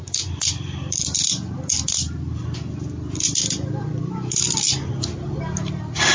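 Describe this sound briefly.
Kitchen knife shaving a plastic ballpen barrel: about ten short, sharp scrapes at irregular intervals, over a low, steady background hum.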